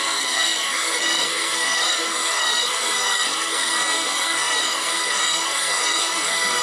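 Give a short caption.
Small electric motor turning the RC tipper truck's threaded-spindle tipping ram, a steady whine as the tipper body is raised.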